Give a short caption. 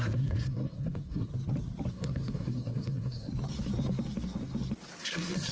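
Axe head's edge being honed on a sharpening stone.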